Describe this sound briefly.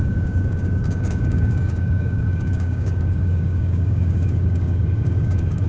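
Engine of a DB class 294 diesel-hydraulic shunting locomotive running steadily while under way, heard from inside the cab. The sound is a low drone with a steady high whine over it and scattered clicks.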